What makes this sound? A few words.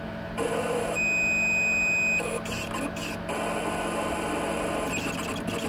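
stepper motor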